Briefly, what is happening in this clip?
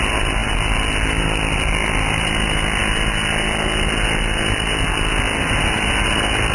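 Tesla coil firing, its spark arcing from the toroid top load to a grounded ball terminal.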